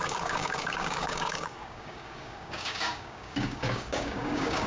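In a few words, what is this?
coffee maker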